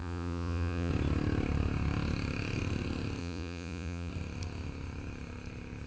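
A motor vehicle's engine running close by as it passes on the road, a low rumble that swells to its loudest about one and a half seconds in and then slowly fades.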